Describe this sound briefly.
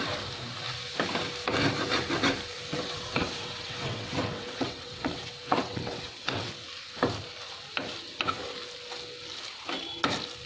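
Wooden spatula stirring and scraping scrambled egg and tomato in a frying pan: irregular scrapes and knocks over a steady sizzle from the hot pan.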